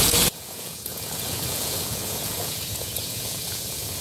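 Hiss of water spraying from a hose, cutting off suddenly about half a second in. Then faint outdoor ambience with a few soft ticks.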